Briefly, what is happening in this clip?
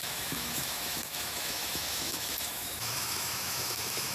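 Steady hiss of a hot-air nozzle heating an iPhone 12 Pro's back, with a few sharp clicks and cracks as a steel blade scrapes and chips shattered back glass off the frame.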